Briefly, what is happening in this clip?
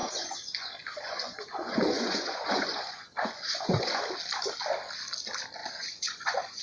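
Cast net (tarrafa) thrown into a shallow creek and worked back through the water: scattered splashes and sloshing.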